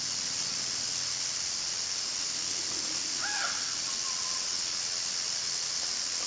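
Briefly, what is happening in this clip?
Timber rattlesnake rattling without a break.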